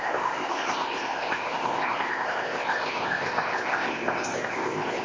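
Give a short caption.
Audience applauding.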